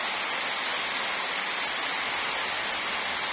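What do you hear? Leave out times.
Heavy rain pouring steadily onto a road and the ground, an even hiss.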